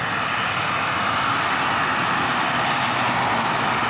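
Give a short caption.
Boeing 737-300's CFM56 jet engines heard from beside the runway as the airliner touches down and rolls out.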